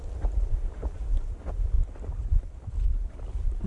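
Wind buffeting a body-worn camera's microphone, an uneven low rumble, with faint brushing and step sounds of someone walking through dry, tall field grass.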